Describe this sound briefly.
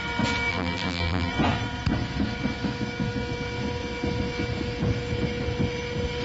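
Ritter 223 power exam table's electric motor running with a steady hum as it raises the backrest. A few sharp clicks and knocks sound along the way.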